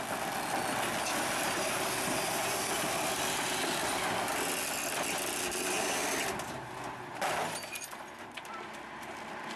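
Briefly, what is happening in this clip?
Superior Pak rear-loader compactor on a 6x4 Acco garbage truck running a packing cycle. The hydraulic packer blade sweeps and crushes hard waste in the hopper with a steady mechanical drone and sharp cracking and splintering of wood and other junk.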